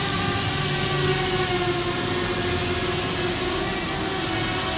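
Walkera Rodeo 150 FPV racing quadcopter hovering low: its four motors and propellers give a steady whine of several stacked tones that waver slightly in pitch as it holds position.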